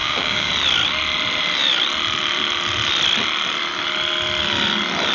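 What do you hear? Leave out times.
Electric livestock clippers running while trimming a cow's tail switch: a steady, high-pitched motor whine that dips briefly in pitch several times.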